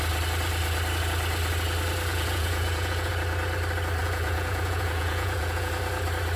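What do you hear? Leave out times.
Honda NS250F's two-stroke V-twin engine running at idle, steady.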